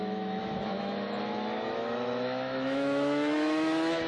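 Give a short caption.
Sport motorcycle engine at track speed, heard from on board over heavy wind rush.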